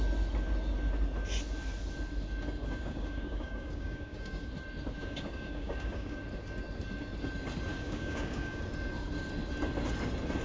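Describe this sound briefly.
Kansas City Southern freight train's loaded flatcars rolling past over the rails.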